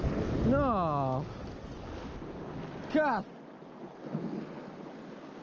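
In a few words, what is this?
wind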